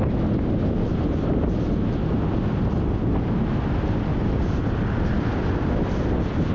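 Steady wind noise on a hood-mounted camera's microphone as the vehicle drives along the road, with the low rumble of tyres on the road surface beneath it.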